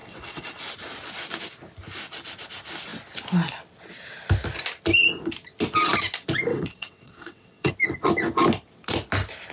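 A clear acrylic brayer rolled and pressed over a freshly glued paper card on a cutting mat, making rubbing sounds and a few short high squeaks, with light clicks and knocks as the tool is handled and set down.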